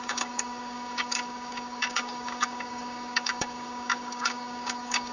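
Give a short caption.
Die stock being turned by hand to cut an M6 thread on a metal rod in a bench lathe: irregular sharp metallic clicks and ticks as the die bites and the handle is worked in short strokes. A steady faint hum runs underneath.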